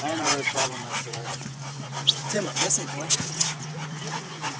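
Two pit bulls playing on wet concrete, with scattered short clicks and splashes of their paws and faint dog sounds.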